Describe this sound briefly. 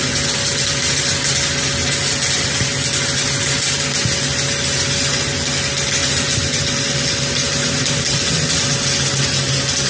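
Electric arc welding: a steady crackling sizzle over a low machine hum.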